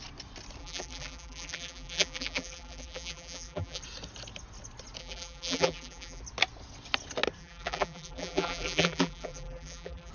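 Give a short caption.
Unpacking and handling sounds: cardboard packing and plastic bags rustling, and the hard plastic parts of an electric garden shredder clicking and knocking against its plastic collection bin as they are lifted out. Scattered light clicks throughout.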